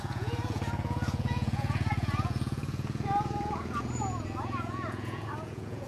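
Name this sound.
motorcycle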